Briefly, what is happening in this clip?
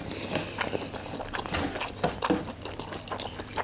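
Eating rice and chicken korma by hand: fingers squishing and mixing rice into creamy gravy on a steel plate.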